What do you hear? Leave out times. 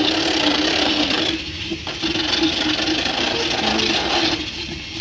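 Motorized equine dental burr (power float) running inside a horse's mouth, a steady motor hum with a harsh grinding hiss as it files the teeth, wavering and pausing briefly a few times.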